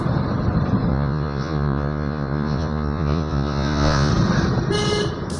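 Steady road and engine noise heard from inside a moving car, with a vehicle horn tooting briefly shortly before the end.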